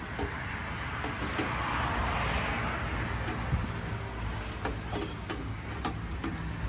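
Street noise with a vehicle passing by, its sound swelling and fading over about three seconds, and a few sharp clicks.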